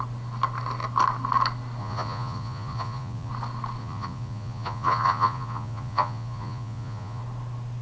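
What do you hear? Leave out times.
Small plastic zip-lock bags of beads and strung bead strands being handled and set down on a table.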